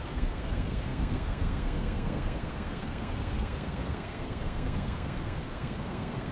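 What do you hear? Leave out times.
Steady rain with rumbles of thunder that swell up several times.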